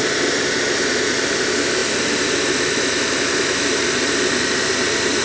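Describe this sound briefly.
Shark Apex Powered Lift-Away DuoClean with Zero-M upright vacuum running steadily as its floor nozzle is pushed over a low-pile rug, the motor and spinning brush rolls making an even, unbroken rush.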